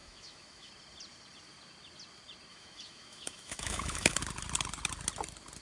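A spotted dove taking off, its wings flapping in a loud, rapid clatter that starts a little past halfway and lasts about two seconds. Faint high chirps repeat in the background.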